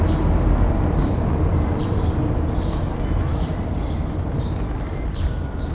berlin, friedelstraße: vor griechischem restaurant - the city, the country & me: in front of a greek restaurant
in front of the greek restaurant "taverna odysseus", pedestrians, traffic noise and a upcoming thunderstorm
the city, the country & me: june 6, 2011
99 facets of rain
Berlin, Germany, 6 June 2011, 16:21